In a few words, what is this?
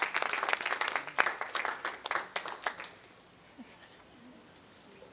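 applause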